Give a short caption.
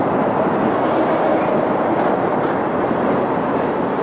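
Long freight train's cars rolling steadily across a railway bridge: a continuous, even noise of steel wheels on the rails.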